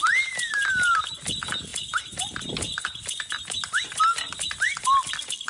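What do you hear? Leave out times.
Bird-like whistled chirps with quick rising glides.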